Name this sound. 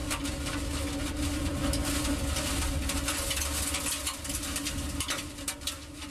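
tornado wind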